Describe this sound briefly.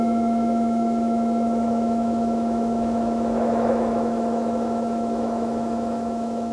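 Singing bowl ringing out after a single strike: a steady low tone with fainter higher overtones, slowly fading. A soft wind sound swells and falls behind it.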